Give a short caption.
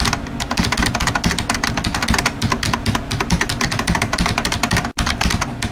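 Rapid typing on a computer keyboard.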